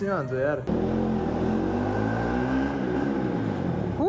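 Motorcycle engine running while riding through an underground car park. It cuts in abruptly about a second in, and its note rises and then falls.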